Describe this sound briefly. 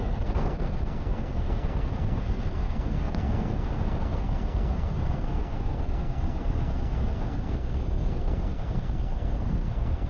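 BMW motorcycle being ridden at road speed: a steady, loud rush of wind on the microphone over the running engine, with a faint engine tone that comes and goes.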